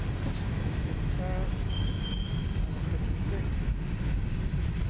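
Freight cars, mostly covered hoppers, rolling past on the rails with a steady low rumble of steel wheels, and a brief high squeal about two seconds in.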